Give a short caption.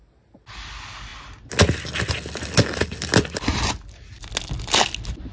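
A plastic bubble mailer being torn open by hand.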